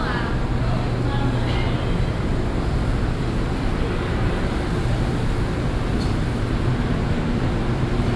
雲林溪美食廣場, Douliu City - food court
food court
Binaural recordings
Sony PCM D100+ Soundman OKM II